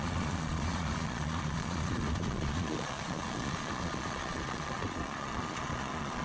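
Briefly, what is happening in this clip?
Diesel engines of a John Deere S790 combine and a tractor pulling a grain cart, running together in a steady drone. The drone swells briefly several times as the machines move.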